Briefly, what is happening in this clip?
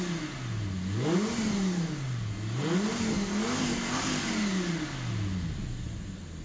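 Audi R8's V10 engine, heard from the driver's seat, being revved while parked.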